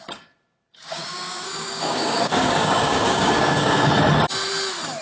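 Power drill turning a 6-inch hole saw as it cuts through drywall. The drill starts about a second in, runs steadily for a few seconds, and winds down near the end.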